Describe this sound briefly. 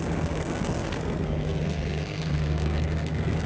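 A 1959 Devin D sports car's engine running at parade pace, heard from on board.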